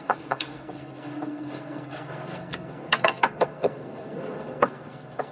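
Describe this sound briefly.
Hand tool working the boat seat's bolts loose: scattered sharp metallic clicks and knocks.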